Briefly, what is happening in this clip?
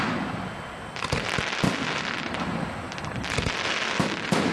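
Aerial fireworks display.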